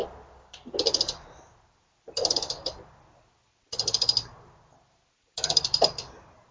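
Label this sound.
ratchet wrench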